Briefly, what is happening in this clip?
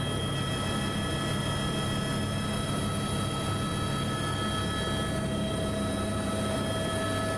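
Helicopter engine and rotor heard from inside the cockpit.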